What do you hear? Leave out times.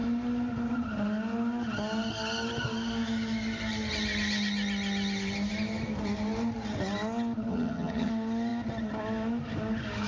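A car drifting: its engine held at high revs, the pitch wavering up and down with the throttle, while the rear tyres squeal in long stretches as they spin and smoke.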